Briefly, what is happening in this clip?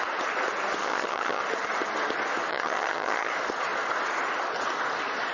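Audience applauding steadily.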